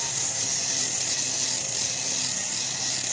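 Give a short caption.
Handheld electric angle grinder running steadily with a sanding disc pressed against a wooden spade handle: a constant motor hum under the hiss of the disc on the wood.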